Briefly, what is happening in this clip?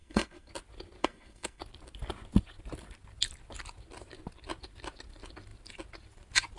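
Close-miked chewing and biting of a rice meal eaten by hand, with many sharp, irregular clicks from the mouth and food.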